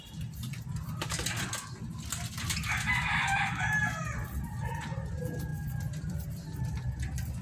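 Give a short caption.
Budgerigars chirping while they feed on leafy greens, with scattered sharp clicks and flutters.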